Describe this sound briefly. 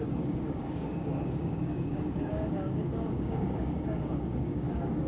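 Small diesel railcar heard from inside while under way: a steady low engine drone over wheel and running noise.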